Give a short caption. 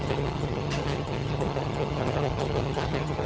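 Passenger train running.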